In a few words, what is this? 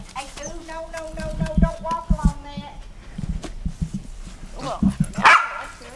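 dog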